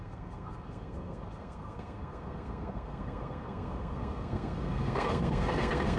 普忠路, Zhongli Dist., Taoyuan City - Next to the tracks
Next to the tracks, wind, Traffic sound, The train runs through, Zoom H2n MS+XY